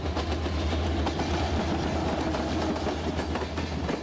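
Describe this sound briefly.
A locomotive-hauled passenger train passing close by.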